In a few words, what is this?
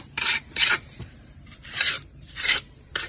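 scraping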